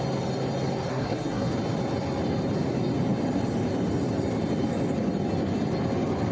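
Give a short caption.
Steady industrial machinery noise from a steel billet induction heating line: a loud, even din with a steady hum running through it.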